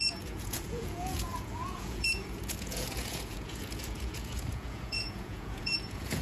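Barcode scanner at a point-of-sale register beeping four short, high beeps as items are scanned, over a steady low hum of the store.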